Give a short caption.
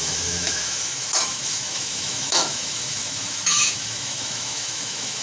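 Chicken pieces sizzling in hot oil in a metal wok while a spatula stirs them.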